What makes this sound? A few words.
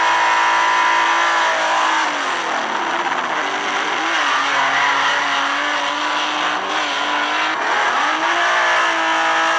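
car engine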